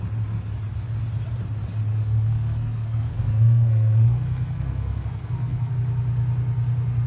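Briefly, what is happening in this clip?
Dump truck engine running steadily under load while its hydraulic hoist raises the tipper bed, a low even hum that swells and eases a few times.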